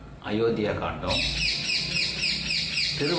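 A bird calling in a rapid run of short, high falling chirps, about five a second, starting about a second in.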